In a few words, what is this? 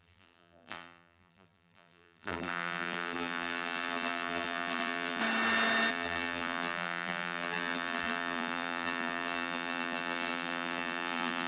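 blender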